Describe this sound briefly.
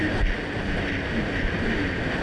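Yamaha jet ski engine running hard, its pitch rising and falling with the throttle as the hull slaps across choppy water, with rushing spray and wind on the microphone.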